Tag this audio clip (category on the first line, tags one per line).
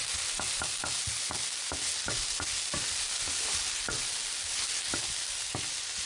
Sound effects > Objects / House appliances
Kitchen
Cooking
Food
Household